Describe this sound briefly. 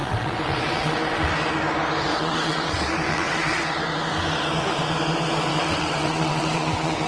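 Twelve 10 cc OS model engines of a 1:10 scale Dornier Do X RC flying boat running together in a steady propeller drone as the model flies past.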